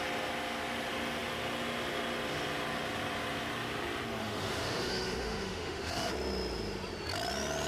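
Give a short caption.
Off-road 4x4 engines revving hard while crawling through deep mud.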